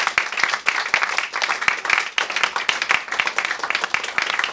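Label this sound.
audience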